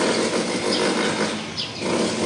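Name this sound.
power tool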